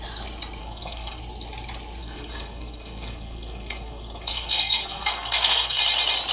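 Hands handling something close to the microphone over a faint steady hiss. About four and a half seconds in comes a louder rattling, crackling rustle that lasts about two seconds.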